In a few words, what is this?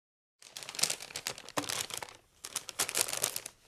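bag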